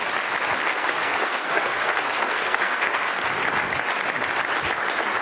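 Luncheon audience applauding steadily, dense clapping from a large crowd in a hall.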